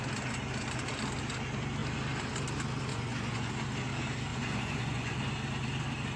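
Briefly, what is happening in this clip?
Tractor diesel engine running steadily at constant speed, driving a hydraulic earth auger that is boring a post hole into the soil.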